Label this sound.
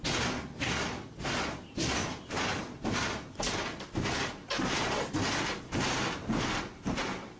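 footsteps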